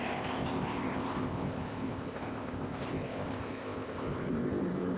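Steady street traffic noise. A vehicle engine's hum grows louder near the end.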